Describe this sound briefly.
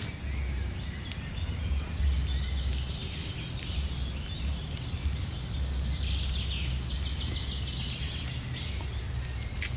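Outdoor ambience: a steady low rumble, with birds chirping now and then and a few short clicks.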